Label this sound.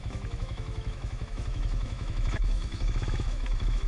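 motorcycle engine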